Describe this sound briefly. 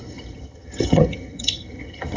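Metal spoons scooping broth and clinking against a glass bowl.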